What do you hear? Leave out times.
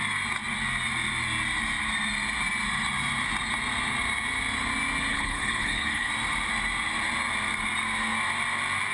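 Oval-track stock car engine heard from inside the cockpit, its pitch repeatedly rising and falling as it accelerates down the straights and lifts for the corners, over a steady rushing noise.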